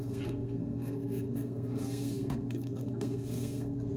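Pencil scratching lightly on paper as lines are drawn, over a steady low hum; a sharp tick about two and a half seconds in and a smaller one a little after.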